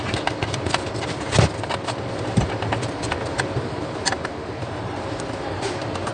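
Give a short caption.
Screwdriver working screws out of the Epson TM-U220 printer's sheet-metal frame: scattered small metal clicks and scrapes.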